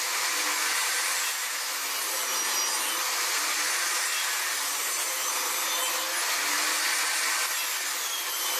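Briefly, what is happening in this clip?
Table saw running and cutting wood.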